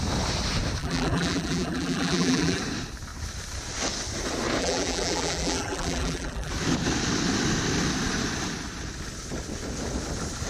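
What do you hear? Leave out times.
Wind rushing over the microphone and a snowboard's edges scraping across snow during a downhill run.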